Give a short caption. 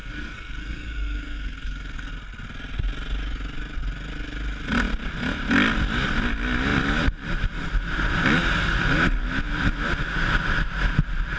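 Motocross dirt bike engine under way, its pitch rising and falling again and again with the throttle and gear changes, with a constant wind rumble on the helmet camera's microphone.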